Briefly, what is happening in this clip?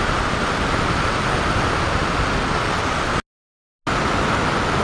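Handheld angle grinder running steadily, its disc cutting into ceramic floor tile, with a constant high whine over the grinding noise.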